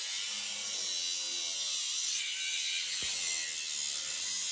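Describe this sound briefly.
Cordless angle grinder cutting through a seized steel mud-flap bracket bolt, a steady high-pitched grind.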